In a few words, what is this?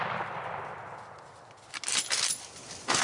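rifle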